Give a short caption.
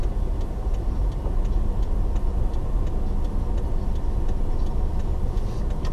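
Low, steady rumble of a car's engine and surrounding traffic heard from inside the cabin as the car stands in slow traffic.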